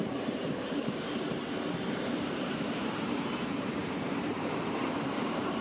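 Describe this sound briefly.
NSW TrainLink XPT diesel passenger train rolling along the platform, its stainless-steel carriages rumbling and clattering on the rails.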